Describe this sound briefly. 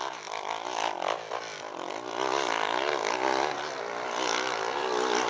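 Open-class (700cc and up) hillclimb motorcycle engine revving hard, its pitch surging up and down over and over as the bike claws up the hill.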